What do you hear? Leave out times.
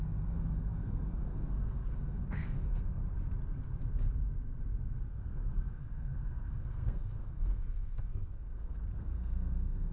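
Mahindra Bolero diesel SUV heard from inside the cabin cruising at about 80 to 90 km/h: a steady engine drone with road and tyre rumble.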